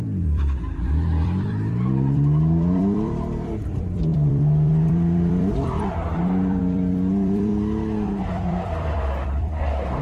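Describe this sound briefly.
Mitsubishi 3000GT drift car's engine heard from inside the cabin during a drift, its revs repeatedly climbing and falling back on and off the throttle, with tires squealing.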